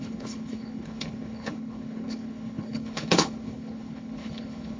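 Feeder crickets chirping faintly, short high chirps every half second or so, over a low steady hum. A few light clicks and one louder knock come about three and a half seconds in.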